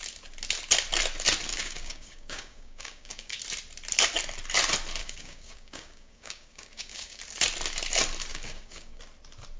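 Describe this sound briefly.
Foil wrappers of 2020 Panini Select Baseball packs crinkling and tearing as they are ripped open by hand, in repeated bursts with short pauses.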